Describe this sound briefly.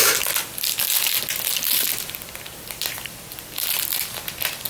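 A litter of Labradoodle puppies scrambling and wrestling on blankets, a crackly rustling and crinkling of fabric with a short squeak or two.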